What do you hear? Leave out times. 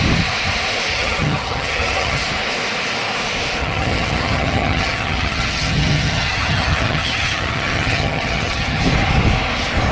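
Oxy-fuel cutting torch burning with its flame against a steel truck-frame plate: a steady rushing noise.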